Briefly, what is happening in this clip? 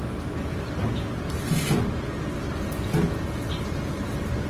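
Steady low kitchen background rumble, with a couple of soft knocks as pieces of red bell pepper are moved about on a plastic cutting board.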